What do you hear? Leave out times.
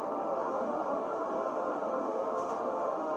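Steady rushing FM receiver noise from a Kenwood 2-metre transceiver's speaker on 146.565 MHz, with the squelch open and no readable signal. It cuts in and out abruptly.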